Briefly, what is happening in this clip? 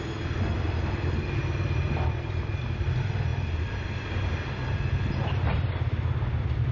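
Diesel freight train rolling past.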